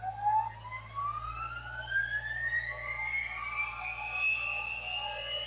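Steam locomotive turbine generator (dynamo) run on compressed air, spinning up: a loud whine that rises steadily in pitch over several seconds and levels off near the end.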